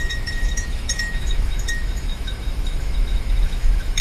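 A small bell on a running bird dog's collar jingling in a few scattered rings, thinning out as the dog slows, over a faint low rumble.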